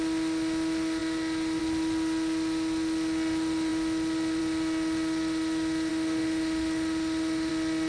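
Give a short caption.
Electric motor and propeller of a radio-controlled foam plane, heard from its onboard camera: a loud, steady whine over rushing air.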